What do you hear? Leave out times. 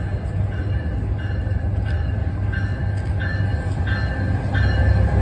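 NJ Transit locomotive 4503 approaching and passing, its low rumble growing louder as it draws alongside.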